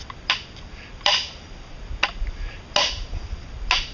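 Five sharp knocks, about one a second, as a homemade PVC pipe roller bearing is struck to drive out its stuck inner ring after its rivets have been drilled out.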